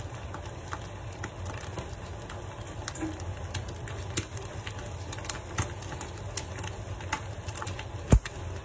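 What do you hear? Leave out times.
Rice cake frying in oil in a non-stick pan, with scattered crackles and pops over a steady low hum.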